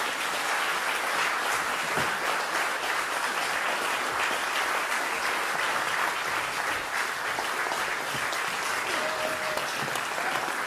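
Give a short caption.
A concert audience applauding.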